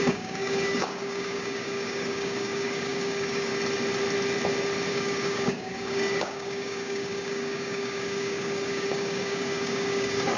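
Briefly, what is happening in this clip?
Cricket bowling machine's spinning wheels running with a steady whine.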